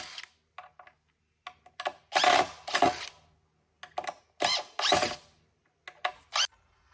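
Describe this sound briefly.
Cordless drill driving screws into a timber board in several short bursts.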